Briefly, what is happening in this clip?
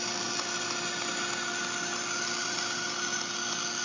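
Bandsaw running and cutting thin hardboard with paper patterns glued to it: a steady motor hum with a higher hiss from the cut.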